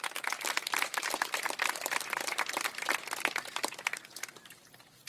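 Crowd of schoolchildren applauding: many hands clapping densely, then thinning out and stopping near the end.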